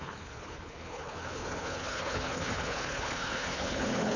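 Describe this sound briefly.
Motorcycle engine running while riding, with wind rushing over the microphone.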